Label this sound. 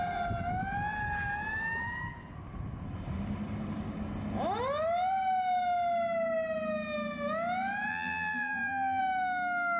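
fire truck siren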